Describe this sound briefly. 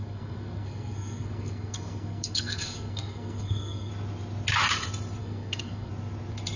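Sharp metal clicks and scrapes of a thin blade and soldering-iron tip working at a chip's pins on a circuit board: a few separate ticks.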